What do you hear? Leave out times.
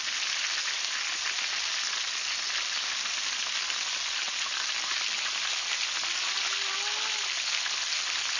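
Breaded chicken pieces shallow-frying in hot oil.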